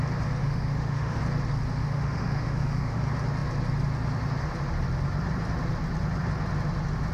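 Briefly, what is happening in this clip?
Small boat's engine running steadily, a constant low drone that wavers slightly now and then.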